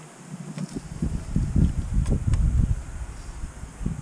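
Gusty wind buffeting the microphone: a low, uneven rumble that builds about a second in, with a few faint sharp ticks over it.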